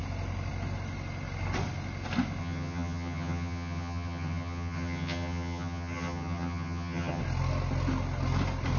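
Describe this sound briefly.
JCB backhoe loader's diesel engine running steadily as it works its digging arm, with a few short knocks along the way.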